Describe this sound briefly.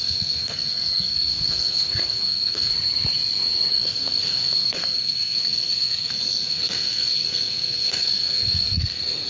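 Insects droning steadily at one unbroken high pitch, with scattered sharp clicks and soft rustles of someone moving among garden plants.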